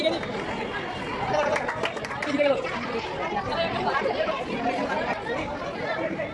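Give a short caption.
A crowd of young people chattering, many voices overlapping at once with no single speaker standing out.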